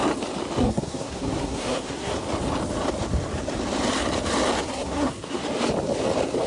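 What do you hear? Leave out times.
Wind rushing over a phone's microphone at riding speed, mixed with the scrape and hiss of snowboard edges carving across packed snow, rising and falling with each turn.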